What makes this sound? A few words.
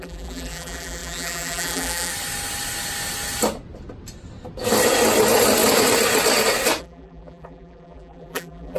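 power drill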